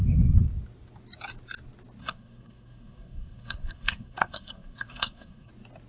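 Computer keyboard typing: faint, irregular key clicks, after a brief low rumble at the start.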